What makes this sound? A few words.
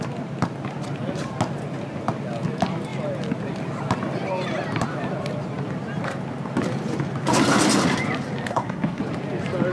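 basketball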